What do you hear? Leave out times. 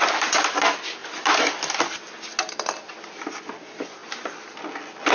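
Packaging rustling and irregular sharp clicks and knocks of plastic parts as a stand mixer's plastic bowl and dough hook are unpacked from the box.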